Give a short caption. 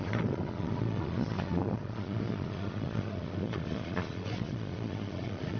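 JCB 3DX backhoe loader's diesel engine running steadily as it digs and dumps soil into a tractor trolley, with sharp clanks and knocks of the steel bucket and of soil and stones dropping into the trolley.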